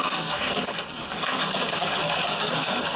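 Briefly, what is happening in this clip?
A LEGO Technic great ball contraption loop running: motor-driven plastic gears, conveyor belts and stepper lifters clatter while plastic balls roll and knock through the modules, making a dense, continuous rattle of small clicks.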